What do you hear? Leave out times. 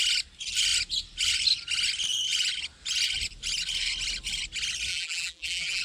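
A colony of budgerigars chattering, with many short calls overlapping without a break.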